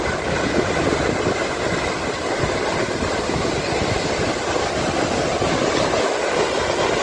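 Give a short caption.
Sea surf washing continuously onto a sandy beach, with wind buffeting the microphone in irregular low gusts.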